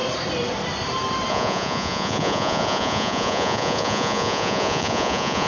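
A futsal ball kicked on artificial turf, three sharp knocks a second or two apart, over a steady rumbling noise.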